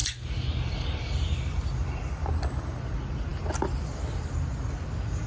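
Pro-Tech automatic folding knife firing its blade open with one sharp snap about a third of half a second in, then a fainter click about three and a half seconds in, over a low steady hum.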